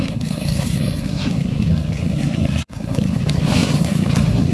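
Outrigger fishing boat's engine running steadily at cruising speed, with a brief gap a little under three seconds in.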